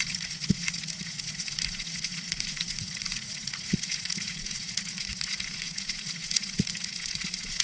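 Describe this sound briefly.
Underwater ambience: a steady crackling fizz with scattered sharp clicks, the sound of snapping shrimp on a rocky seabed.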